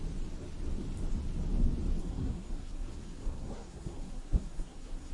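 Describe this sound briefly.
Steady rain falling.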